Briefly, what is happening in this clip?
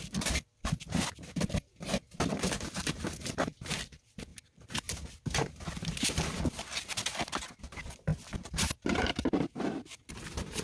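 Cardboard packaging being opened and handled: box flaps and inner cardboard tearing and rustling, plastic wrap crinkling, and now and then a sharp knock as a part is set down. The sounds come in irregular bursts with short pauses.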